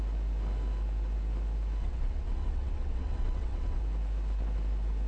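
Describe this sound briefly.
A steady, low electrical hum with a faint hiss, unchanging throughout.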